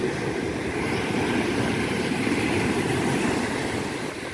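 Sea surf washing up a sandy beach: a steady low rushing that swells about two to three seconds in and eases near the end.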